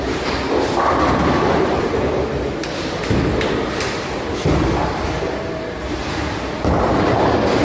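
Bowling alley noise in a large hall: heavy thuds of bowling balls landing on the lanes over the steady rumble of balls rolling, with a couple of longer crashes of pins being struck, one about a second in and one near the end.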